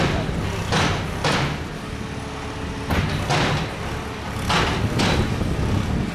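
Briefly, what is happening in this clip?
JCB backhoe loader engine running while its arm demolishes a small brick and timber building.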